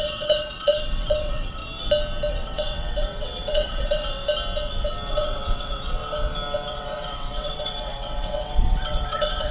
Monfurado, Évora, Portugal - Sheep
Sheep grazing in a beautiful July afternoon in Monfurado
Alentejo, Portugal